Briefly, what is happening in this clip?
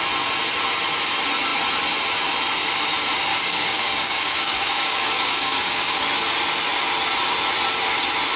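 Band sawmill running steadily, its band saw blade cutting lengthwise through a log to slice off planks.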